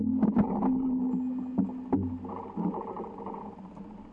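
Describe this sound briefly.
A motor vehicle close by.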